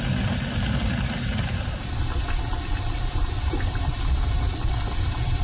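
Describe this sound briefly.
Hot oil sizzling and bubbling steadily in a deep-frying pan.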